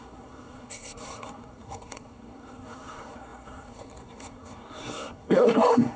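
A person sneezing once, short and loud, about five seconds in, just after a brief rising intake of breath. Before it, faint clicks and rustles of a plastic model-kit sprue being handled.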